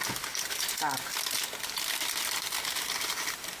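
Clear plastic bag crinkling in rapid crackles as it is handled and opened, dying away shortly before the end.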